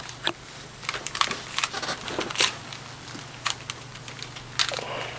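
Rubik's Cube being turned in the hands, its plastic layers making irregular clicks and rattles.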